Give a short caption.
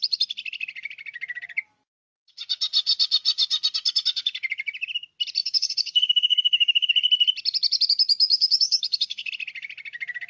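Cucak ijo (greater green leafbird) singing loudly.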